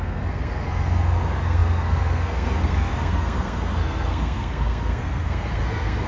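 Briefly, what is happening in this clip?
Road vehicle noise.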